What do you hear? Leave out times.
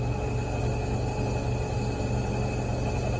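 Bench drill press motor running steadily with a fine-wire carding wheel spinning in its chuck, while a steel rifle barrel band is held against the wheel to scrub off rust loosened by boiling.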